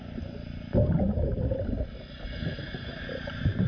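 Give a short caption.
Heard underwater: a scuba diver's regulator breathing.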